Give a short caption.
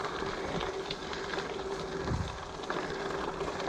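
Giant Fathom mountain bike rolling along a dirt and gravel trail: steady tyre and frame rattle noise.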